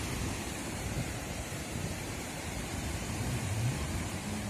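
Breaking surf with wind buffeting the microphone. Near the end a Yamaha WaveRunner jet ski's engine revs up, a low rising tone that then holds steady.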